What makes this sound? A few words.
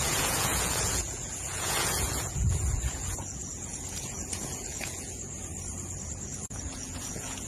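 tent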